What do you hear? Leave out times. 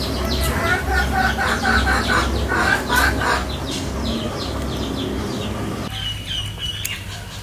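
Domestic chickens clucking with short, quickly repeated calls, over a steady low hum.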